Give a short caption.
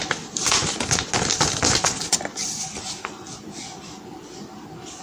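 Paper sheets rustling and crinkling as they are handled and shifted.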